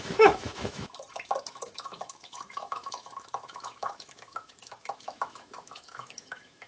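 Kerosene flushing fluid dripping and trickling out of a mountain-bike suspension fork's lower leg into a glass, in small irregular drips, as the leg is drained to flush out dirt and metal shavings.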